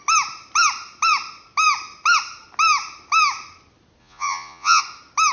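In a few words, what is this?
whistle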